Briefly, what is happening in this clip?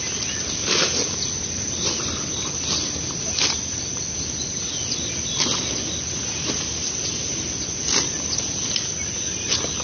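Rice being harvested by hand.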